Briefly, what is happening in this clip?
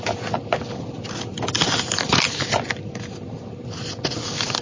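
Paint-covered sketchbook pages being handled and turned.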